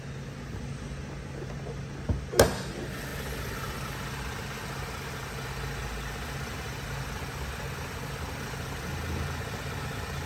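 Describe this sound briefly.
2014 Chevrolet Camaro's 3.6-litre V6 idling steadily under the raised hood.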